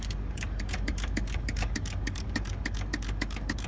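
Ratchet wrench clicking rapidly, about seven or eight clicks a second, as a bolt is worked loose, with a steady low hum underneath.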